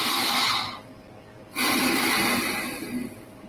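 A man breathing audibly close to the microphone: one short breath lasting under a second, then a longer one of about a second and a half that tails off.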